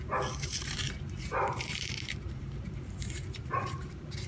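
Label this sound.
wrapper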